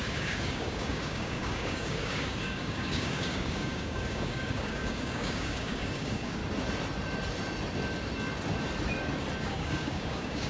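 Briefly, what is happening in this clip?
Freight cars rolling past close by: a steady rumble of steel wheels on rail with clickety-clack over the rail joints. A thin, high steady squeal from the wheels holds through much of it.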